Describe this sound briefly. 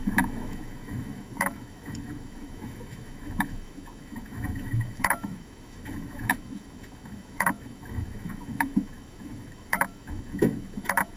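Water washing against a drifting fishing boat's hull.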